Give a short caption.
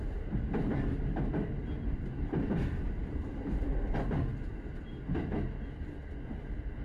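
Shinano Railway SR1 series electric train running, with a steady rumble and sharp wheel knocks over rail joints at irregular intervals, about a dozen in all.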